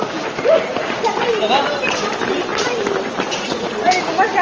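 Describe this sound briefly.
Footsteps of many runners passing on a paved street, a continuous patter of shoe strikes.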